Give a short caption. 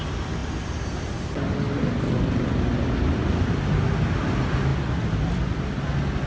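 City street traffic: vehicle engines running with a steady drone of road noise.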